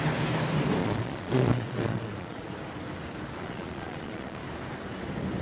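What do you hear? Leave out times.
Steady rain falling on a wet street.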